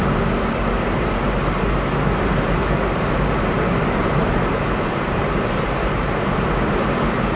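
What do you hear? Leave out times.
Steady road noise from a car driving on an asphalt road: a constant low engine and tyre rumble.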